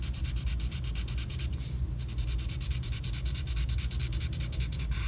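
Black felt-tip marker scribbling back and forth on paper in quick, even strokes, shading an area solid black. The strokes break briefly about one and a half seconds in and stop just before the end.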